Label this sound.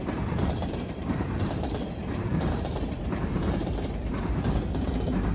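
freight train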